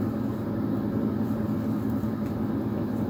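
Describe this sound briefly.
A steady low hum runs underneath.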